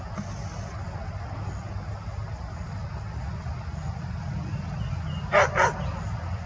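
Two short barks in quick succession about five seconds in, over a steady low rumble.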